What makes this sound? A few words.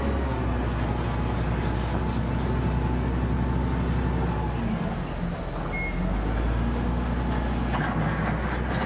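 diesel engine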